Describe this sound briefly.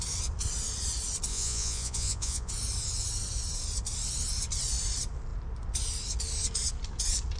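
Aerosol spray-paint can hissing in long bursts, cut by many short breaks, as the fill colour of a graffiti piece is sprayed in.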